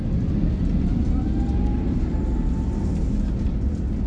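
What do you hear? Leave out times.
Cabin sound of an Airbus A350-900 taxiing: a steady low rumble from its Rolls-Royce Trent XWB engines at low taxi thrust.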